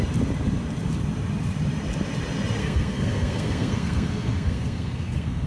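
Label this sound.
train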